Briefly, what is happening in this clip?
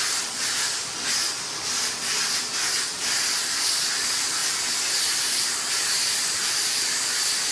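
Steam cleaner's brush-head wand hissing as it jets steam onto travertine shower tile.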